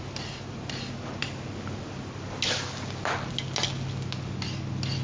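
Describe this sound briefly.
Brass wire brush scrubbed rapidly back and forth over a hot forged steel leaf on the anvil, a rhythmic run of rasping strokes that rubs a thin brass finish onto the steel.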